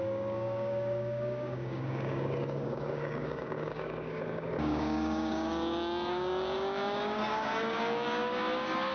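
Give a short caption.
High-revving 1.5-litre Coventry Climax V8 of a 1964 Brabham BT11, among other historic Grand Prix cars racing past.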